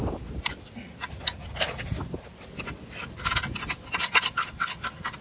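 Fingers scraping and picking caked mud and dirt off the steel underside of a skidsteer around the oil drain plug: a string of short scratching and scraping sounds, thickest in the second half, with a low rustle of movement at the start.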